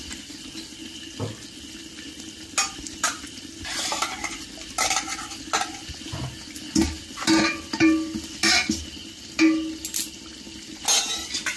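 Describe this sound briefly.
Metal spoon scraping and clinking against an aluminium cooking pot as rice is spooned in and spread over the biryani gravy. The clinks and knocks come at irregular intervals, several leaving the pot ringing briefly.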